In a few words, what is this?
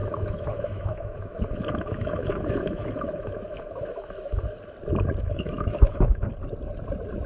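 scuba bubbles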